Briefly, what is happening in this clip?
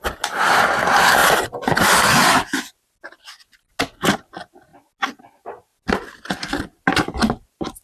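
Packaging being handled during an unboxing: stop-and-start scraping and rubbing, with sharp clicks in between.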